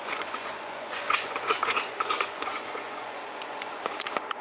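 Clicks and rattles of a camera and its mount being handled as the camera is carried and set up: a flurry of clicks in the first three seconds, then a few sharp clicks near the end, over a steady background noise.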